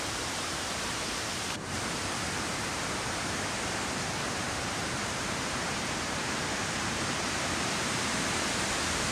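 Steady, even rushing outdoor background noise with no distinct calls or knocks, briefly dipping about one and a half seconds in.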